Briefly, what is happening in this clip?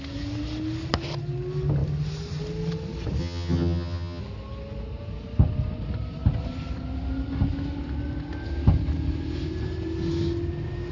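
Seibu 2000 series electric commuter train heard from inside the car while it accelerates.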